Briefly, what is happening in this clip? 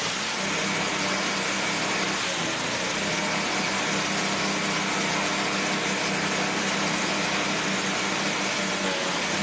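HWC M200 grass chopper running steadily on its small engine, shredding cassava stalks and leaves fed into its hopper.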